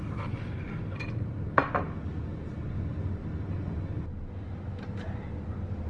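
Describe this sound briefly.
Kitchen utensils clinking against crockery: chopsticks and a knife knocking on a ceramic bowl and a wooden cutting board.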